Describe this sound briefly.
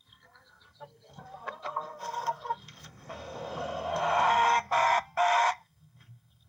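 Rooster crowing.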